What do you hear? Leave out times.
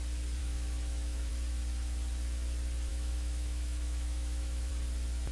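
Steady electrical mains hum with static hiss on the livecam's audio feed, unchanging throughout.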